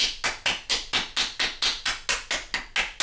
Sound effects > Human sounds and actions
Applause 8 (clapping arm)
Applaud, clap, clapping, FR-AV2, individual, Rode, solo, Solo-crowd, Tascam, XY